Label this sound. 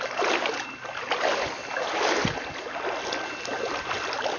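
wading footsteps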